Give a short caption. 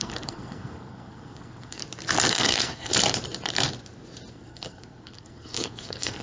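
Clear plastic zip-lock bank bags of coins crinkling as they are handled, in short bursts.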